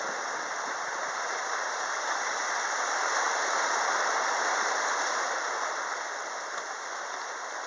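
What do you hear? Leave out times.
River rapids rushing and splashing around a kayak running through them.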